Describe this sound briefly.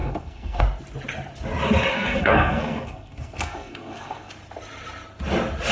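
Hand-working of an old wooden tabletop's rough ends: scattered short scrapes and knocks.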